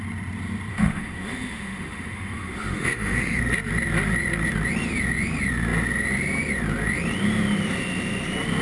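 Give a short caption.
Onboard sound of a Triumph Daytona 675R's inline-three engine at a race start: idling and blipping on the grid among other bikes.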